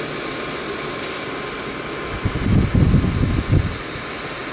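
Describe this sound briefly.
Holmes mini tower fan running on low with oscillation.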